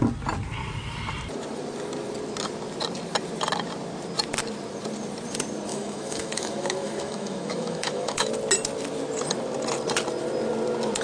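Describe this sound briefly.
Light clicks and scrapes of copper wire being handled and twisted with pliers around a steel rebar rod at a plastic bucket's rim.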